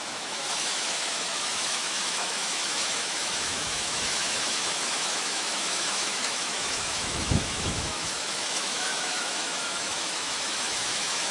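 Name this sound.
noise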